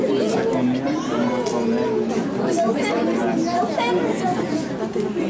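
Several voices talking over one another, indistinct chatter of adults and children.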